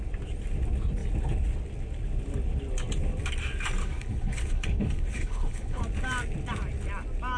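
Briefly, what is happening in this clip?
Steady low rumble of a passenger train running along the track, heard from inside the carriage, with voices talking now and then.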